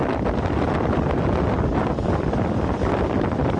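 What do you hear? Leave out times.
Wind buffeting the microphone in a steady roar, with surf washing in on the shore.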